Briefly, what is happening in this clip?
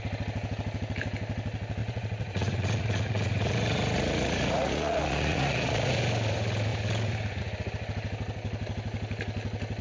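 Yamaha Grizzly 450 ATV's single-cylinder engine running under load as it pushes through mud and water, its pitch rising and falling with the throttle.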